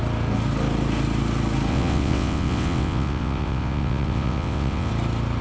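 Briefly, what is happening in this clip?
PRO-14HP wood chipper's 14 hp engine running steadily under load while it chips branches fed into its chute.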